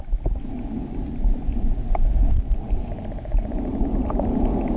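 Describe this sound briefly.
Muffled sound of shallow spring-run water heard through a submerged camera: a steady low rumble and swish.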